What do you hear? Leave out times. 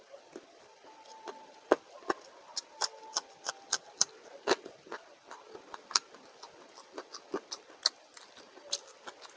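A person chewing and smacking on mouthfuls of rice and fish curry eaten by hand. It comes as a fast, irregular run of wet clicks and crunches.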